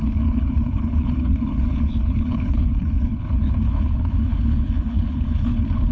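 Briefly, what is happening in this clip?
Steady low wind rumble on the microphone of an action camera carried on a moving bicycle, mixed with the rolling noise of the ride on a paved road.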